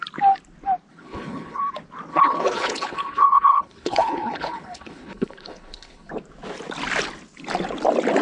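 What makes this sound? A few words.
whistling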